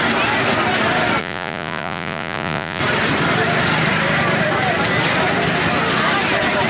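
Crowd babble: many people talking at once in a large outdoor crowd, a steady mass of overlapping voices with no single speaker standing out.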